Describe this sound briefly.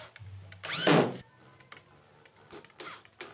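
Corded electric drill boring into a wooden frame, run in about three short bursts, its motor whine rising and falling with each.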